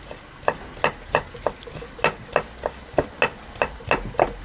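Kitchen knife chopping garlic on a wooden end-grain cutting board: about a dozen sharp knocks, unevenly spaced, two to three a second.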